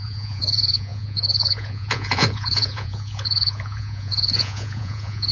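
Insect chirping in short, evenly spaced high pulses, a little more than one a second, over a steady low hum.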